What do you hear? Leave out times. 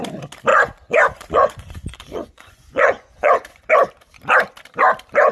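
Three-month-old Bernese Mountain Dog puppy barking over and over, short barks in runs of several with brief pauses between runs.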